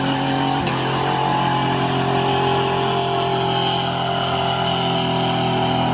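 Full-size pickup truck doing a burnout: its engine is held at high, steady revs while the rear tyres spin on the asphalt.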